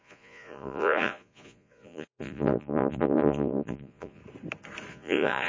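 A man's wordless grunts and exclamations of effort while climbing a metal playground frame: one about half a second in and another near the end. In between there is a dense stretch of scraping and knocking as hands and shoes work along the metal bars.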